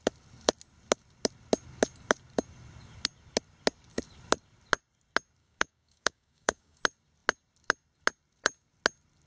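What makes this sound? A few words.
hammer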